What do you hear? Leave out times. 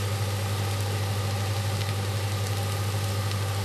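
A kitchen appliance running with a loud, steady low hum under a constant hiss.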